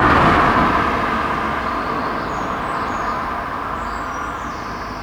London Rd, Dorchester, UK - Roadside sounds on a Sunday morning
Sitting on the bench by the bridge on London Road, Dorchester, at about 6.25 am.
22 June 2017, 06:25